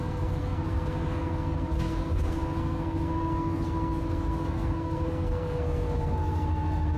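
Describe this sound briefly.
Alexander Dennis Enviro 400 double-decker bus heard from inside while under way: a steady low diesel rumble with a high turbo whine on top, its pitch shifting slightly a few times.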